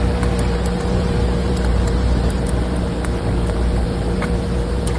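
Steady mechanical hum of running machinery, with a constant tone over a low rumble, and a few faint clicks.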